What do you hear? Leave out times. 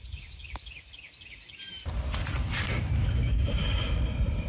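Outdoor wind rumble on the microphone.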